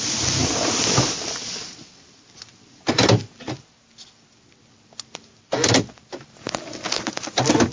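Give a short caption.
Mini Cooper's central door locks clunking several times as the buttons of a newly programmed remote key are pressed to test it.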